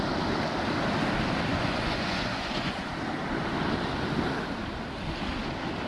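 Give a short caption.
Shallow surf churning and washing in and out over sand: a continuous rush of foamy water that swells louder a few times.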